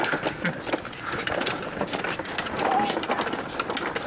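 Plastic wheels of a toddler's toy quad clicking and rattling over a concrete sidewalk, with a couple of short high squeals, one right at the start and one about three seconds in.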